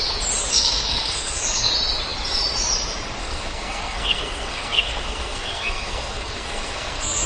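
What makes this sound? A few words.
bird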